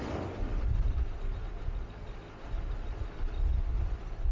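Viking aircraft engine being cranked and firing up on its first start after installation, catching in the first half second and then running at idle with a loud, uneven low rumble.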